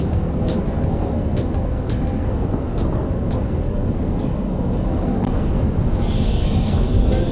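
Vehicle driving: a steady low rumble of road and engine noise with scattered sharp ticks. It grows a little louder, with a higher hiss, in the last couple of seconds.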